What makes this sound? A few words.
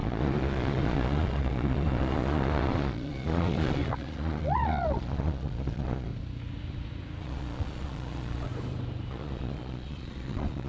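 dirt bike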